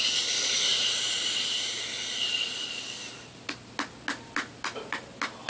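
A soft, steady hushing hiss like a long comforting 'shhh', lasting about three and a half seconds. Then comes a quick run of about eight sharp clicks, three or four a second.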